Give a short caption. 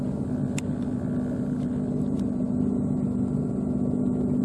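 Steady low engine drone with a humming tone, slowly growing louder.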